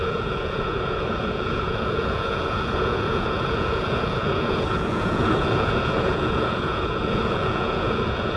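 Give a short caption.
A vehicle driving steadily on a wet road: a constant rush of engine and tyre noise over a low rumble, with no change in pace.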